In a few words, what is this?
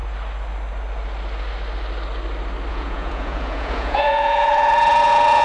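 steam train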